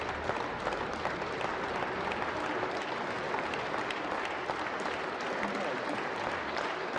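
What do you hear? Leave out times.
Applause from a large hall of parliament deputies: many people clapping steadily.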